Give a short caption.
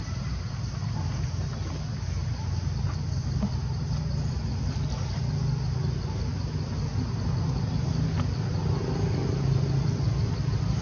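A steady, high-pitched insect chorus drones on throughout.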